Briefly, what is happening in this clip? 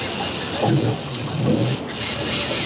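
Steady background noise on an open fishing boat on a river, with a few faint, brief voices.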